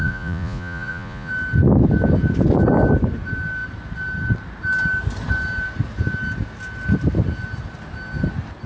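A vehicle's reversing beeper sounding a steady, evenly spaced high beep, about two a second, with bursts of low rumbling noise over it, loudest about one and a half to three seconds in.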